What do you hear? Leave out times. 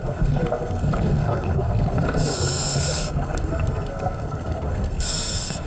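Underwater scuba breathing picked up by the camera: exhaled bubbles from a regulator gurgling and rumbling in swells, with a few brief hisses.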